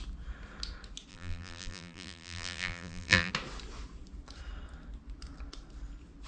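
Small scattered clicks and taps of plastic phone-mount parts and tiny screws being handled on a table, with one louder knock about three seconds in.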